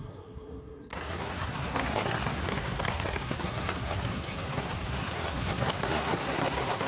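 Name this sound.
rain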